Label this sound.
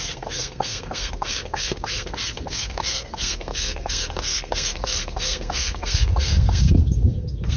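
spray bottle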